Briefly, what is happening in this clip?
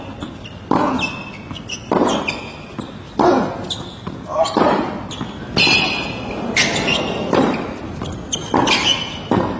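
Tennis rally on a hard court.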